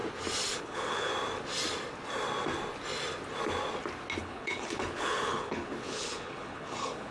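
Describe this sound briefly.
Close-miked eating of army base stew with rice: chewing and mouth noises with many irregular small clicks of spoon and chopsticks against the bowl and pot.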